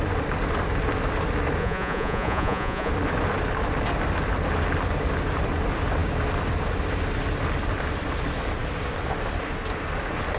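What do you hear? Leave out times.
Small car driving, heard from inside the cabin.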